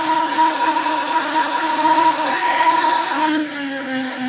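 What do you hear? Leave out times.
Homemade CNC router spindle driven by a Turnigy 600 brushless RC helicopter motor, running at about 12,000 RPM with a steady high whine.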